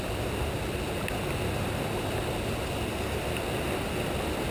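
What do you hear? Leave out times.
Steady rushing and churning of turbulent water in a hydroelectric dam's tailwater, with a few brief sharp ticks over it.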